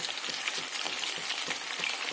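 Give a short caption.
Breadcrumb-coated chicken pieces deep-frying in hot oil: a steady crackling sizzle of many fine pops.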